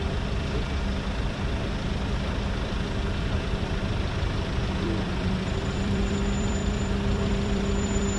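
Car engines idling in a queue at a raised bascule bridge, a steady low hum. A thin high whine joins about halfway through.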